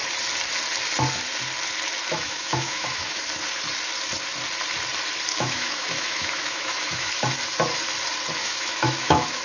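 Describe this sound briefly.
Onions, green beans and corn sizzling in a stainless steel pot as a wooden spatula stirs them, with a steady hiss and irregular knocks and scrapes of the spatula against the pot.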